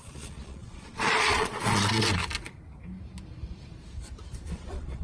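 A protective mat being slid and smoothed over paving stones under a car, with one longer scraping rustle about half a second in, followed by a brief wordless vocal sound from the man.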